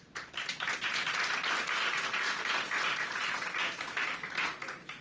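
Audience applauding, swelling over the first couple of seconds and fading out near the end.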